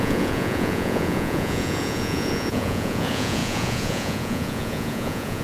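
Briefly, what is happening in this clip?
Freight train with bilevel commuter coaches in its consist rolling past, steel wheels on rail, with a rumble that slowly fades.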